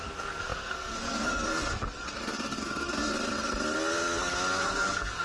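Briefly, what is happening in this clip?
Two-stroke dirt bike engine being ridden on a trail. Its pitch rises and falls as the throttle opens and closes, with a few deeper dips where it drops low and climbs again.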